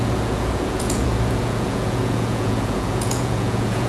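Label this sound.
laptop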